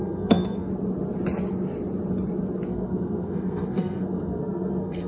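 Steady low hum with a sharp click about half a second in and a few fainter taps, from hands setting apple slices on spinach in a bowl.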